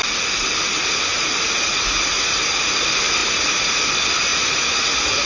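Steady hiss of a shallow, rocky river running over stones.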